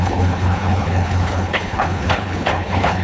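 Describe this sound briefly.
Ceramic soup bowls and spoons knocking and clinking against a stainless-steel counter as bowls are handled and set down.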